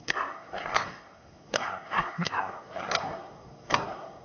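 A dog barking repeatedly at a steady pace, about one bark every three quarters of a second.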